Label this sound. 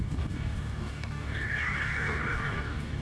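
horse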